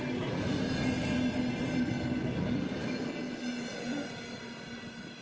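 Passenger train coaches rolling past close by at speed, steady wheel-on-rail rumble with a steady tone running through it. The sound fades from about three seconds in as the last coach goes by.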